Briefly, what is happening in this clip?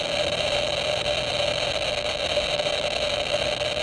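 Eberline RM-14 radiation monitor's speaker clicking so fast that the clicks run together into a steady, dense hiss. The rate is about 20,000 counts per minute from a radium-painted toggle switch held near the HP-260 probe.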